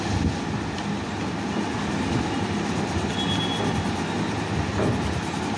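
Coloured pencil scratching rapidly back and forth on paper as an area of a map is shaded in, over a steady low rumble.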